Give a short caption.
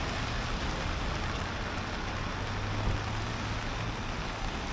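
Street traffic: vehicles passing with a low engine hum over a steady hiss.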